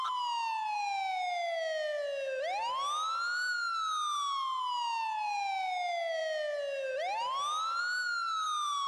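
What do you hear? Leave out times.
A loud siren wailing in a steady cycle. Each cycle rises quickly in pitch.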